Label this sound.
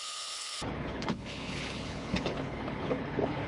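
truck engine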